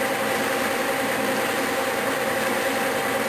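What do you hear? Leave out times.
Clausing metal lathe running steadily at slow speed: an even mechanical hum with a few constant whining tones from the motor and drive.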